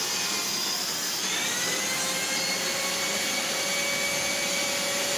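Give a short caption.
Rotary tool on a flexible shaft grinding old grout out of tile joints, its whine dipping in pitch and recovering several times as the bit bites into the grout, with a vacuum cleaner running steadily alongside to suck up the dust.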